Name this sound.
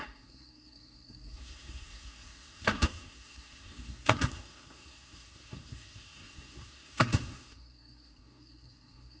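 nail gun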